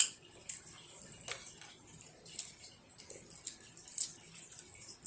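Scattered light clicks and taps of a child eating with chopsticks from a plate, the sharpest about a third of half a second in, with a few more spread irregularly after.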